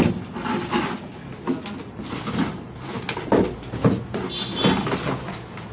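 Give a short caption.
Intermittent knocks, clicks and rustling from cables and equipment being handled: about half a dozen separate knocks spread out.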